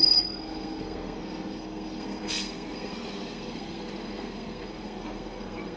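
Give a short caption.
Electric multiple-unit local train stopping at a platform.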